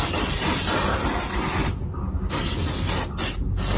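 Aerosol hair sheen spray hissing onto hair: one long spray of about two seconds, then a few short sprays.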